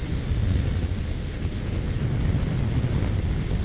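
Steady low rumble of wind rush and engine while riding a motorcycle at freeway speed.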